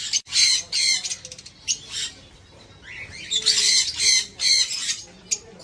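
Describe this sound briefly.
A flock of caged Fischer's lovebirds chattering: shrill, rapid chirps and squawks in several bouts, with short lulls between them.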